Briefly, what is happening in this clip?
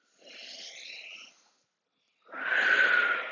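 A woman breathing hard in time with repeated side lunges.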